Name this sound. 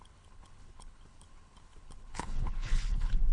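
shifter isolator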